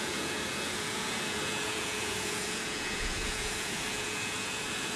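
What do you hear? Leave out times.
Vax HF1400 upright vacuum cleaner and carpet washer, its 1400-watt suction motor running and brush roll turning as it is pushed over carpet: a steady whine over a rush of air.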